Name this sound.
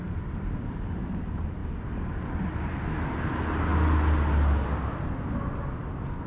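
vehicle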